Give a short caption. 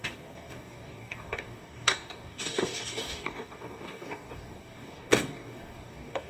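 Screws and a screwdriver being handled on a plasma cutter's sheet-metal case, making scattered clicks and taps as the screws are set in to close the lid.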